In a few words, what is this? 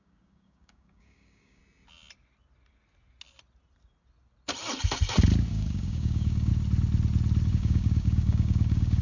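motorcycle engine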